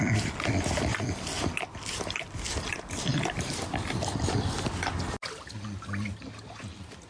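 An English bulldog chewing and crunching a raw duck bone, with wet smacking and loud snorting breaths through its short nose. After a sudden cut near the end, quieter water sloshing as the dog stands in a paddling pool.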